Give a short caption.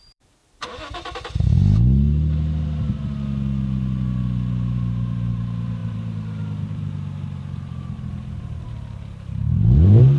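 Lexus IS200's 2.0-litre straight-six running through a Cobra Sport resonated cat-back exhaust.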